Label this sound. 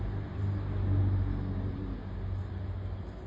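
vehicle engine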